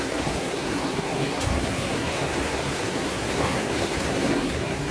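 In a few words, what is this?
wind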